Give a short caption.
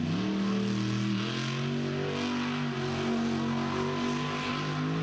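Grave Digger monster truck's engine revving hard, its pitch rising and falling again and again as the truck spins in the dirt.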